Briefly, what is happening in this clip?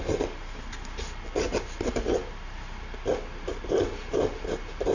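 Pencil sketching on Arches 140-pound watercolour paper: a quick, irregular series of short, light scratchy strokes as palm-frond shapes are drawn in.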